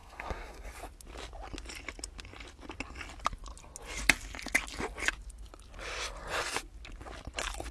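Close-miked eating sounds: crunching bites and chewing of sauce-coated fried chicken and a kielbasa sausage. There are many sharp crunches, the loudest about four to five seconds in.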